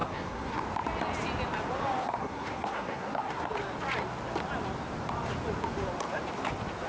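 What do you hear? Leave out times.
A rubber handball smacked by open hands and off a concrete wall and court during a fast one-wall rally: repeated sharp slaps and knocks at uneven intervals, with players' voices and shouts alongside.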